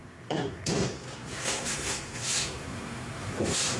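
Marine plywood panels being handled on a work table: two sharp knocks about half a second in, then soft scraping and sliding of wood, with one more scrape near the end.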